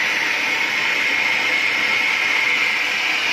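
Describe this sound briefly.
MAPP gas brazing torch burning with a steady hiss, its flame heating a copper refrigerant pipe joint to red heat for brazing.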